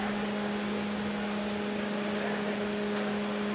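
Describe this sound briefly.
Steady drone of electric fans blowing wind across the basin for the model sailing boats: a constant low hum with an even rush of air, unchanging throughout.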